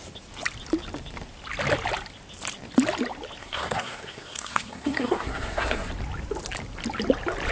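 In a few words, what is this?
kayak paddle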